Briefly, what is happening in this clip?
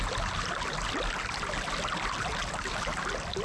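Running water trickling.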